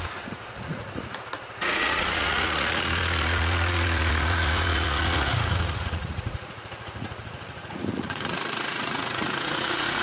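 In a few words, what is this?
ATV engine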